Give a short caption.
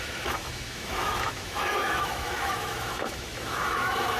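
Hercules 12 in. sliding compound miter saw being handled: two light clicks and two stretches of faint sliding noise as the saw head is run along its slide rails.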